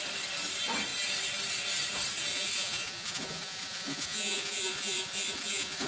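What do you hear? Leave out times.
A high-speed power tool's motor running with a strong hiss.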